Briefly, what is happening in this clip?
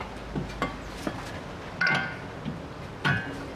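Sharp metallic clinks and knocks of a steering knuckle and front wheel hub being handled and shifted into place.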